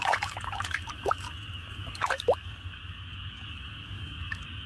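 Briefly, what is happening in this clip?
Water dripping and plopping in a few short bursts, over a steady high-pitched insect chorus.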